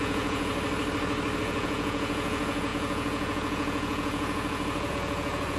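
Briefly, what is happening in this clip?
Land Rover Defender's turbocharged six-cylinder engine idling steadily after being started.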